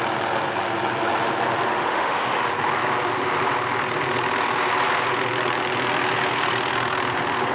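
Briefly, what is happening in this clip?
Helicopter flying off with a slung load.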